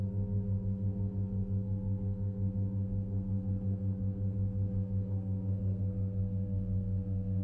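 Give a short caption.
A small twin-engined propeller plane passes overhead.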